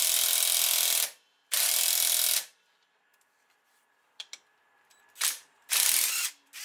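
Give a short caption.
Socket ratchet wrench clicking in about a dozen repeated strokes, the strokes growing longer, as it tightens a nut over stacked washers to draw a new wheel stud into the rear hub.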